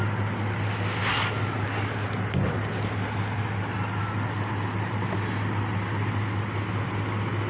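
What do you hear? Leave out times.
A few faint, short, high kitten meows over a steady low machine hum and hiss.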